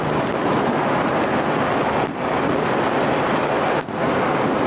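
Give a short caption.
Fireworks and firecrackers going off across a city: a steady, dense din of crackling and popping.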